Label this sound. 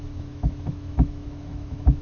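mouse click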